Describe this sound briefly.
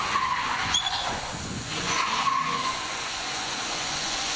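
Car engine running with two drawn-out tyre squeals.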